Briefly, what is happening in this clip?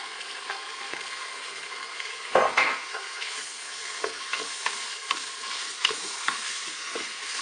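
Honey and vinegar sauce sizzling and bubbling in a Cookeo multicooker's bowl as duck breast slices are slid in and stirred with a wooden spatula.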